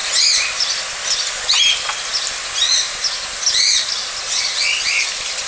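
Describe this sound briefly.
Small birds chirping and calling in the background, many short high notes scattered throughout.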